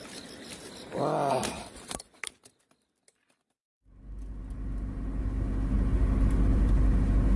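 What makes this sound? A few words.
car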